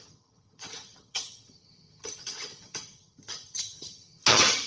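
Hand seamer and thin galvanized sheet metal clicking and clanking as an edge is pushed down and bent into a hem: a run of short irregular clicks and taps, then a louder metallic rattle near the end.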